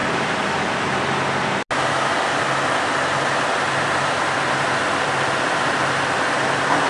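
Steady running noise of idling diesel railcars, their engines and roof radiator fans, with a faint low hum underneath. The sound cuts out for an instant about one and a half seconds in.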